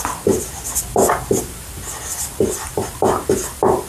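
Marker pen writing on a whiteboard: a string of about seven short, separate strokes of the felt tip across the board as a word is written.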